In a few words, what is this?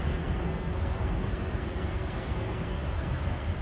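jet engine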